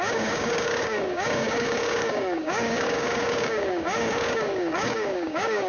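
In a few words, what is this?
motorcycle engine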